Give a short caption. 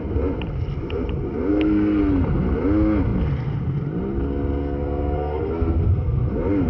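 1997 Tigershark personal watercraft's two-stroke engine running under way.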